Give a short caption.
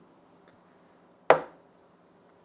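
A few light clicks and taps from a smartphone being handled.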